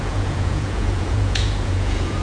Abandoned camp. The building with dining-room. Scaterred trash, broken windows...
Klaipėdos apskritis, Lietuva, 21 July